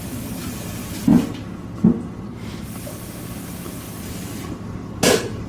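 Water poured into a drip coffee maker's reservoir, a steady hiss that breaks off briefly about one and a half seconds in and stops about four and a half seconds in. Two light knocks come during the pour and a louder one just after it ends.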